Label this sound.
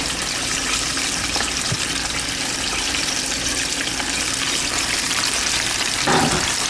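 deep fryer oil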